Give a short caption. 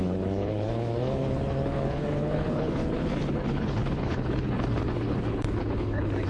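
Turbocharged buggy engine making two hard full-throttle pulls.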